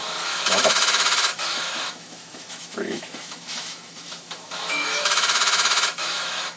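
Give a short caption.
Commodore 5.25-inch floppy disk drive retrying to initialize a disk.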